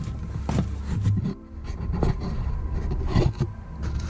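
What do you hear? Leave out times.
Irregular knocks and bumps from things being handled and set down beside an oil drain pan, over a steady low rumble.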